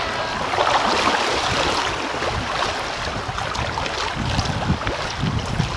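Fast, choppy river water rushing and splashing around a kayak hull, with the splash of kayak paddle strokes dipping in. Wind gusts buffet the microphone, strongest near the end.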